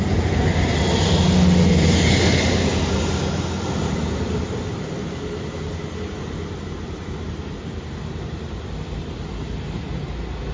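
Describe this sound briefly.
Class 159 Sprinter diesel multiple unit passing along the platform, its underfloor diesel engines running over the rumble of its wheels on the rails, with high squealing tones from the wheels.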